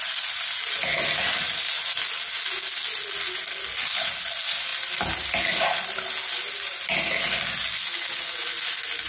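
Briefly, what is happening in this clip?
Wooden spatula stirring and scraping egg fried rice in a nonstick kadhai, over a steady sizzle of frying.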